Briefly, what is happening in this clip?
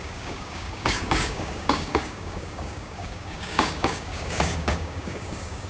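Freight train's container flat wagons rolling past: a steady low rumble with clickety-clack of the wheel sets over rail joints.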